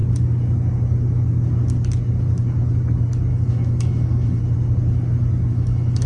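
Steady low hum, with a few faint light taps and clicks of a small knife working icing onto a gingerbread cookie on plastic wrap.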